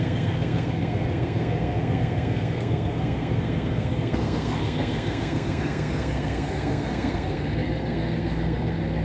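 Diesel engine of a MAZ timber truck idling steadily.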